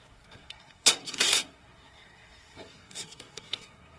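Brief handling noises while seasoning ground beef in cast-iron skillets: a click at the start, a short scraping rattle about a second in, and a few light clicks around three seconds, over a faint steady hiss.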